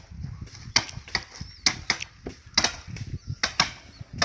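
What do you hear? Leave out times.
Large machete blades chopping into palm-tree logs: about ten sharp blows, some coming in quick pairs.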